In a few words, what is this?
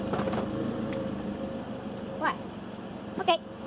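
paper cups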